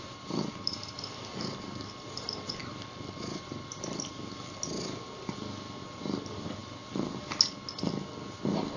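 Domestic cat purring faintly in slow, even cycles, about one a second, with a brief click near the end.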